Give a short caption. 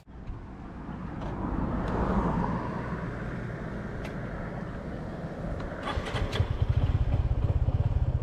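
A small motorcycle engine running with a steady low note, rising and falling in two brief revs.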